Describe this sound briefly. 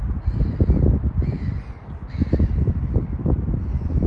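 Wind buffeting the microphone in uneven gusts.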